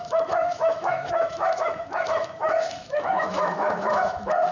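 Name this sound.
dog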